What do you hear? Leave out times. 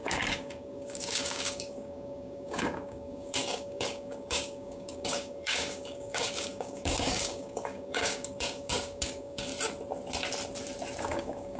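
Kitchen tongs clicking against bowls and a plastic food container while shredded cabbage salad is lifted and tipped across.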